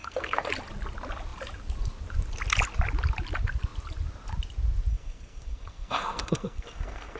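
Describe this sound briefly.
Wooden canoe paddle dipping and pulling through duckweed-covered water.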